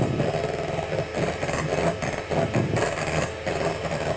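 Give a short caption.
Electric hand mixer running, its beaters whipping stiff egg whites as sugar is beaten in for meringue. The running is rough and uneven with clicks for most of the time.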